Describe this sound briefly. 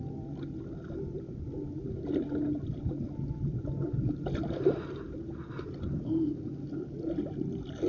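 Small waves lapping and sloshing against shoreline rocks.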